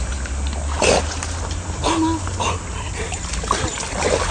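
Light splashing of an Irish Setter swimming through a fast-flowing creek, with a few short splashes over the steady wash of the water.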